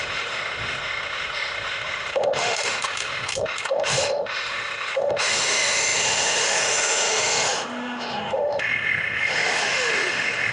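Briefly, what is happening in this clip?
Small electric motors and gearboxes of an RC excavator whining as it swings its arm and digs, starting and stopping, the pitch rising and falling with each move.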